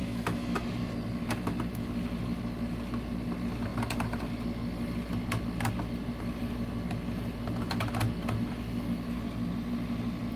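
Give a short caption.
Scattered light clicks and taps as the hard plastic instrument-cluster housing and a screwdriver are handled, over a steady low hum.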